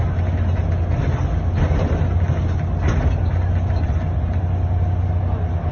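Bus engine running, heard from inside the passenger cabin: a steady low drone with a faint steady whine above it, and a single sharp click about two and a half seconds in.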